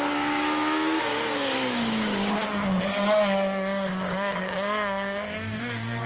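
Rally car engine at high revs, its pitch falling as the car slows for the junction, then holding and wavering with the throttle through the turn. A second car's engine joins, lower in pitch, near the end.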